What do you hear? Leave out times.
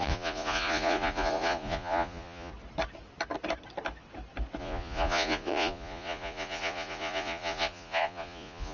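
Clicks, knocks and metal clinks of hands working at a router table while a router bit is changed.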